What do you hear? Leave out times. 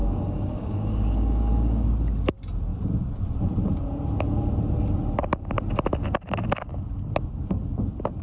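Bus engine running with a low drone heard from inside the cabin.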